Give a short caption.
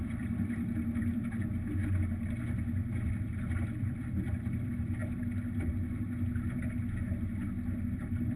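250 hp Evinrude two-stroke V6 outboard driving an aluminium boat under way.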